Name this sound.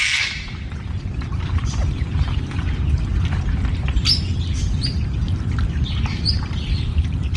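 water and birds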